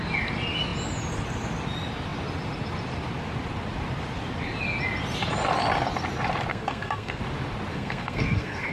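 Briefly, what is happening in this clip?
Birds chirp now and then over a steady outdoor hiss.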